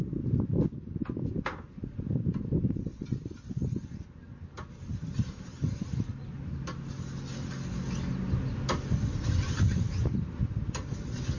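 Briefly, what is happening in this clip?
Oiled whetstone drawn by hand along a shashka saber's steel blade.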